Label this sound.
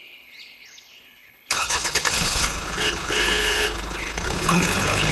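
birds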